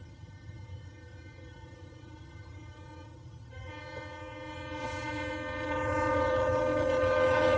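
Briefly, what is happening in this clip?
Indian Railways locomotive horn sounding as a train approaches.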